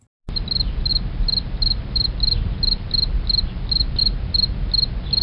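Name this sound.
chirping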